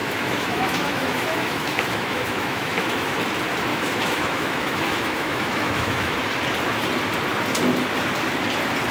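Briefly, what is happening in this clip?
Steady rain falling on leaves and wet paving stones, an even hiss with a few scattered drips ticking.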